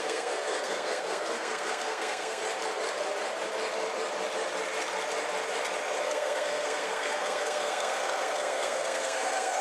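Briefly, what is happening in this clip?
Model train locomotive running on the layout's track.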